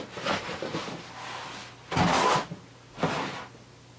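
Rummaging among items in a plastic storage tote and lifting out a cardboard box, with soft rustles and knocks. A louder knock comes about two seconds in and a softer one about a second later.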